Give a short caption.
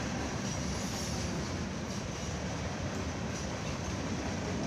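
A freight train's cars rolling past close by: a steady, loud rumble and rattle of steel wheels on the rails. Brief high-pitched wheel squeals break through several times.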